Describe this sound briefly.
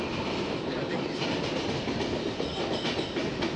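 R62 subway car running on the rails, heard from inside the car: a steady loud rumble with wheel clatter.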